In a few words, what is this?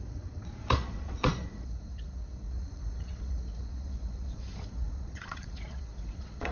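cookware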